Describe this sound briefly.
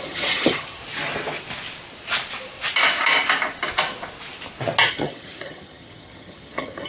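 Plastic wheels and their metal fittings being fitted by hand to the steel tank of an oilless air compressor: scattered clicks, knocks and clattering, in a few busier clusters.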